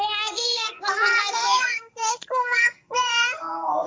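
A child singing a few short phrases in a high voice, holding some notes steady.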